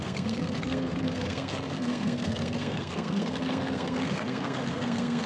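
Rain falling steadily on a car's roof and windscreen, heard from inside the moving car, with a low tone underneath that wavers up and down in pitch.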